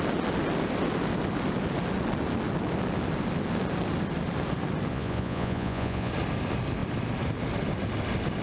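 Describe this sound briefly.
Steady, muffled rush of wind and road noise on a motorcycle-mounted action camera riding at road speed.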